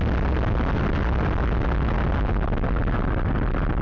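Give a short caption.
Strong wind blasting over the microphone of the onboard camera on a flying AXN Floater Jet RC plane: a loud, distorted, steady rumble that overloads the recording.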